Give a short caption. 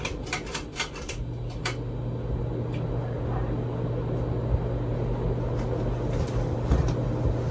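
Hunter 2nd Century ceiling fan running with a steady low motor hum.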